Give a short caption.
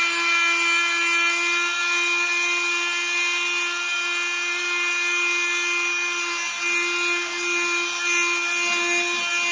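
Ridgid corded detail sander with a triangular sanding pad running steadily with a high-pitched whine while sanding dried spackling flush with model railroad rails.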